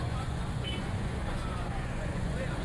Ln., Sec., Bao’an St., Shulin Dist. - Walking in the traditional market
Walking through the traditional market, Traffic Sound
Binaural recordings, Sony PCM D50
New Taipei City, Taiwan, 20 June 2012, 10:30